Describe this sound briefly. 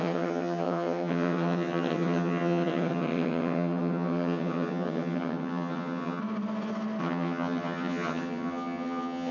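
Several race car engines at full throttle around a dirt oval track, their pitch rising as they accelerate and falling as they lift, over and over.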